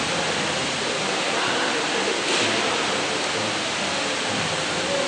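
Steady rush of running water in a fishing pond's pen, with a brief splash about two seconds in as a hooked fish stirs at the surface.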